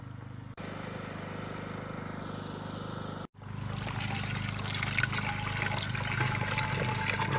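Pumped water running from a hose and pouring into a container, over a steady low hum. After a brief break about three and a half seconds in, the rush of water is much louder.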